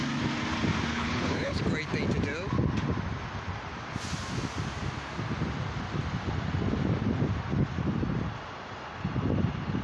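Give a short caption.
City street traffic: vehicles running and passing close by.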